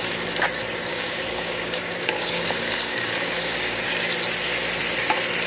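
Soy-and-pepper-marinated beef chunks sizzling steadily as they sauté in butter with onion and garlic, turned with a wooden spatula, with a few faint clicks.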